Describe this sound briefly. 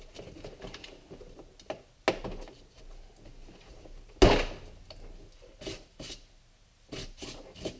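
Dremel rotary tool with a right-angle attachment running at speed and grinding out a hole in a plastic trim panel, its whine shifting and wavering in pitch as the bit bites.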